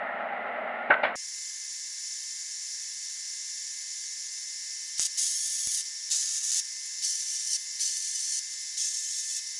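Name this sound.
MIG welder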